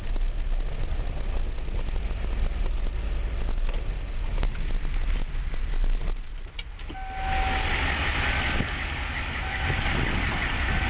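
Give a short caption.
Vehicle engine and road noise heard from inside the cab: a steady low rumble.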